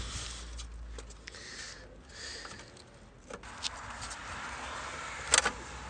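Scraping and rustling from a car-intake heat shield being worked down into place in an engine bay, its plugs pushed into rubber grommets, with a few small clicks and one sharp knock about five and a half seconds in.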